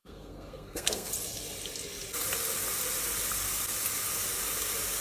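Sliced onions frying in oil in a pot, a steady sizzle that fills out about two seconds in. Before that there is a quieter hiss with a single knock about half a second in.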